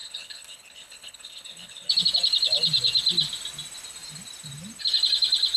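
An animal's high, rapid trill in two bursts: the first starts about one and a half seconds in and fades after about a second and a half, and a shorter one comes near the end.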